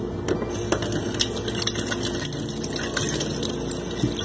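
Kitchen tap running into a stainless steel sink, water splashing over hands as they are rinsed, with small scattered splashes and drips.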